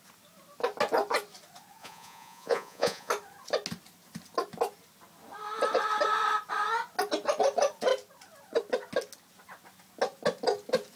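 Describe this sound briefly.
Rooster clucking in quick clusters of short, sharp clucks.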